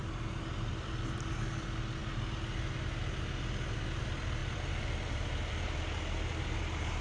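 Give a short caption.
Idling vehicle engines.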